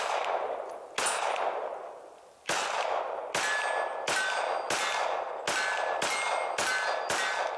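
B&T MK II 9mm pistol fired about ten times: two slower shots, then a quicker string about two shots a second, each echoing off the range. From the middle on, a short metallic ring follows each shot.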